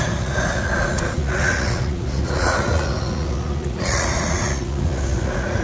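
52-inch Hampton Bay ceiling fan running just after being switched on by its pull chain, its motor giving a steady low hum as the blades come up to speed. Soft airy puffs come about once a second over the hum.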